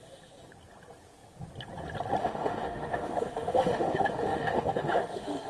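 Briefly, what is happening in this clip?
Scuba divers breathing through their regulators underwater.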